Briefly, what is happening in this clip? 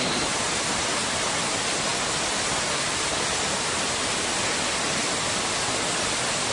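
Jet fighter engines running at high power on a carrier flight deck: a loud, steady rush of noise with a high-pitched turbine whine.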